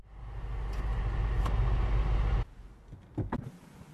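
Electric roof motor of a Land Rover Defender, a power sunroof or roof blind, running steadily for about two and a half seconds and stopping abruptly. Two sharp clicks follow about a second later.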